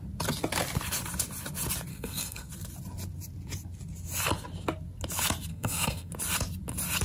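Pokémon trading cards being handled and slid one past another, soft rubbing with scattered sharp clicks, a few of them louder from about halfway through.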